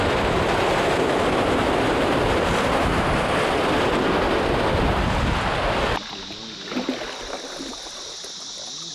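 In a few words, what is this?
river rapids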